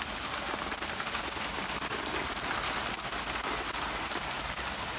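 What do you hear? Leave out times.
Heavy rain falling on wet paving slabs and lawn.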